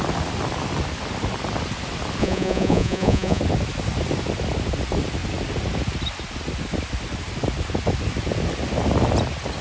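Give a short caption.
Wind buffeting the microphone in gusts over small waves washing on a sandy beach.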